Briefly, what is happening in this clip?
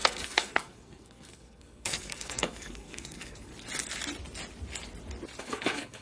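Plastic cat-treat packaging crinkling and crackling in two bouts of sharp clicks.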